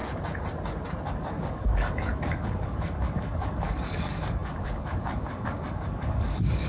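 Rabbit chewing carrot leaves and stems: a quick, steady run of small crunching clicks, about five a second. Two dull low thumps break in, one about two seconds in and a louder one near the end.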